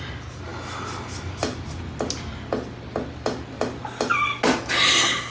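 A man's stifled giggling off to the side: faint snorts and puffs of breath about every half second, with a few faint higher laugh sounds near the end.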